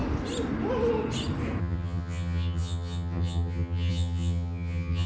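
Small backyard songbirds chirping: many short, high chirps scattered throughout, over a low rumble that grows louder in the second half.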